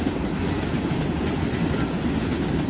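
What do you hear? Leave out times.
Freight train tank cars rolling past close by: a steady rumble of steel wheels on the rails, with repeated clicks as the wheels pass.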